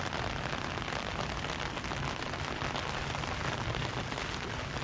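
Steady light rain, a dense patter of small drop hits on an umbrella held overhead and on the wet, flooded street.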